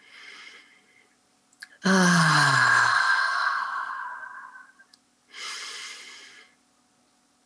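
A woman breathing deeply. A soft inhale comes first, then a long audible sigh whose voice falls in pitch and trails off into a breathy exhale over about three seconds, then another soft inhale.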